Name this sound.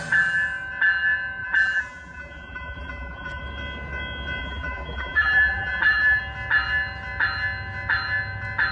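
crossing bell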